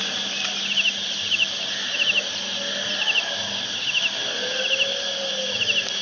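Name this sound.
animal call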